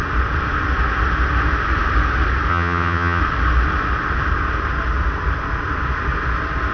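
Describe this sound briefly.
Airflow buffeting the camera's microphone on a paraglider in flight.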